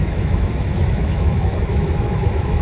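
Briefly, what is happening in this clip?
River water running over a gravel bed: a steady low rumble.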